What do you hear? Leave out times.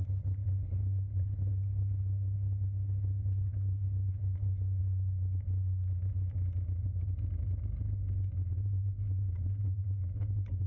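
Bicycle tyres rolling over boardwalk planks, picked up through a seat-post-mounted action camera as a loud, steady low rumble with small rattling clicks throughout.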